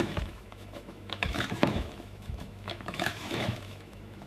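Wire whisk folding whipped cream into strawberry purée in a plastic mixing bowl: uneven wet strokes through the cream, with light clicks of the wires against the bowl.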